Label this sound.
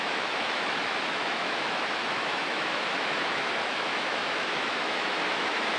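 rain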